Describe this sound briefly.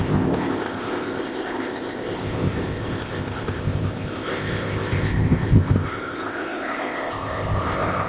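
Outdoor gas wok burner running with a steady flame under the wok, while wind buffets the microphone in low, irregular gusts.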